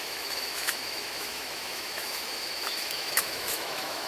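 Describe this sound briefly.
An insect trills on a single unbroken high note in the forest, over a soft background hiss, with a few sharp clicks scattered through.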